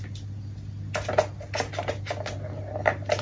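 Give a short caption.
Plastic balls clicking and rattling in the tracks of a three-tier plastic cat ball tower as kittens bat at them.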